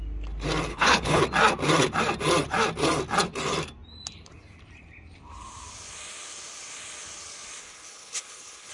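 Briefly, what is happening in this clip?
Saw cutting wood in quick back-and-forth strokes, in two runs with a short pause between. A long stretch of faint steady hiss follows.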